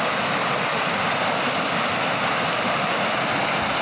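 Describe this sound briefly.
River water rushing over rocks at a small waterfall and rapids: a steady, even rush that grows slightly louder.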